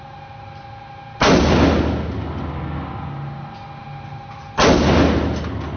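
Two single shots from an AR-15 rifle, about three and a half seconds apart, each followed by a long echo off the walls of an indoor shooting range.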